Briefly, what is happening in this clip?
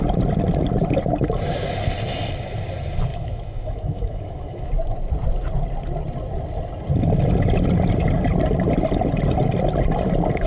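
A scuba diver's regulator breathing underwater, heard through the camera housing.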